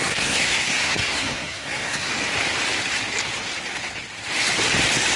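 Maize leaves rustling close to the microphone: a hiss that rises and eases off twice, with a light click about a second in.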